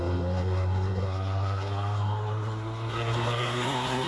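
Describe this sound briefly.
Mazda Miata race car's four-cylinder engine heard from inside the cockpit, revving up and dropping back again and again as the driver accelerates, shifts and lifts for corners. Several bursts of hiss rise over the engine along the way.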